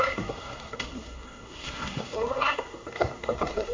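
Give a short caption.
A kitten mewing in repeated cries that bend up and down in pitch.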